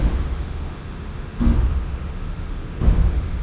Datong Rd., Douliu City - Traffic and construction sound
In front of the convenience store, Traffic sound, Opposite construction beating sound